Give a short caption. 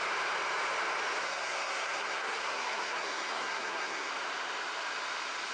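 Boeing 737 airliner's jet engines running loud and close. The sound holds steady.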